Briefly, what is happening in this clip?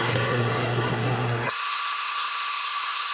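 TIG welding on a steel tube.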